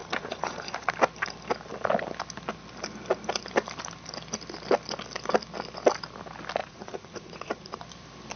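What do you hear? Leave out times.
Close-miked chewing of soft food: mouthfuls of rice and hamburg steak in sauce, with irregular wet mouth clicks throughout.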